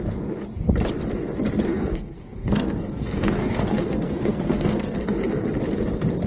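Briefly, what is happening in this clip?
Mountain bike descending a dirt trail at speed: a continuous low rumble of tyres rolling over packed dirt and wind on the microphone, broken by irregular rattles and knocks from the bike over bumps.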